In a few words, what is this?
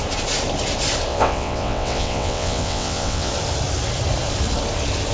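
outdoor ambience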